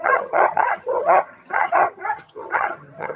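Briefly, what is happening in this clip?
A yard of Alaskan husky sled dogs barking and yipping over one another.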